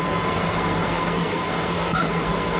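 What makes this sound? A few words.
electrical hum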